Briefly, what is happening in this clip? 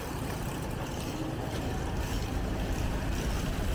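Low wind rumble on the microphone and road noise from a bicycle riding along a street.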